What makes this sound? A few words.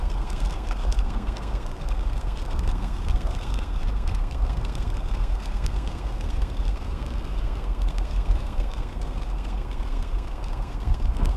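car interior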